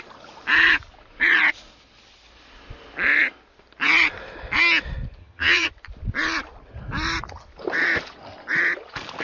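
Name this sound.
duck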